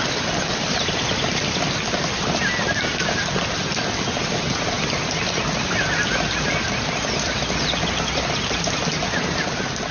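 Melted sugar caramel bubbling and crackling in a nonstick frying pan as a wooden spatula stirs it, with many small pops. The sound fades out near the end.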